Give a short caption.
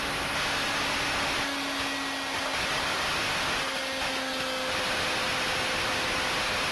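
Series-wound washing-machine universal motor, driven from a microwave oven transformer, running flat out at extreme speed with its brushes arcing: a loud harsh whine and crackle.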